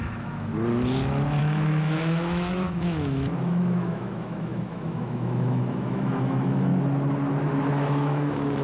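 Single-seater racing car engine revving up, its note rising for about two seconds, then dropping sharply about two and a half seconds in as the driver lifts or changes gear, before settling into a steady note that slowly climbs again.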